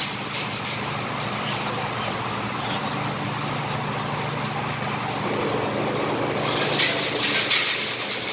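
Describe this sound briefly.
Manual chain hoist clicking and rattling in bursts as it is hauled to lift a heavy centrifugal exhaust blower, over a steady low machine hum.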